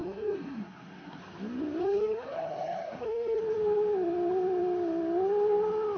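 Domestic cat yowling with annoyance while being petted on the head as it eats: a wavering call that dies away about half a second in, then after a short pause a long drawn-out yowl that rises, holds and stops abruptly near the end. A brief rustle follows.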